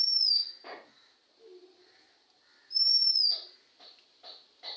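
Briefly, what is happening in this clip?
Male Oriental magpie-robin singing.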